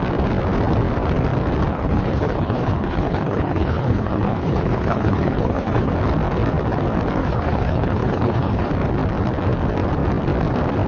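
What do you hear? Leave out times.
Airflow rushing over the onboard microphone of an E-flite UMX Air Tractor RC plane in flight, mixed with its small electric motor and propeller, plus a steady high whine.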